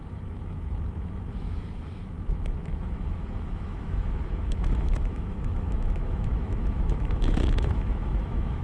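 Wind buffeting the microphone of a bike-mounted camera on a fast descent: a steady low rumble, with a brief louder rush about seven and a half seconds in.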